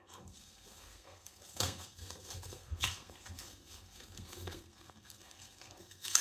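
Protective plastic film being peeled off a microwave oven's glass door, crackling in short bursts, with the loudest and longest crackle near the end.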